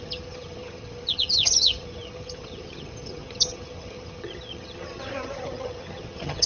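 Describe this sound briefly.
Insects buzzing with a steady hum, while birds give three short, fast chirping trills and a few sharp single ticks.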